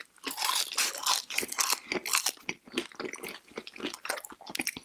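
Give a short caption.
Close-miked eating sounds.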